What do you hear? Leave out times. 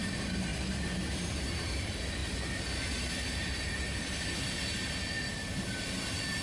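Loaded coal hopper cars rolling past at steady speed: a continuous rumble of wheels on rail with faint high-pitched wheel squeal.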